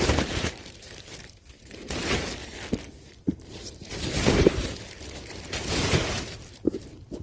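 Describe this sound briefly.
Thin plastic rubbish bag crinkling and rustling in irregular bursts as old clothes are pushed and stuffed into it by hand.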